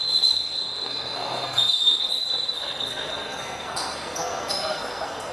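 Basketball shoes squeaking on the sports-hall court floor as players move, with high drawn-out squeals about one and a half seconds in and shorter higher ones later, over ball bounces and players' voices echoing in the hall.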